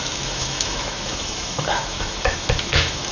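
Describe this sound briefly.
Sliced onions, garlic and ginger frying in oil in an enamelled cast-iron pot: a steady low sizzle, broken by scattered knocks and scrapes of a kitchen utensil.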